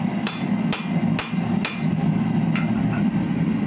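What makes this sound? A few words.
hammer on anvil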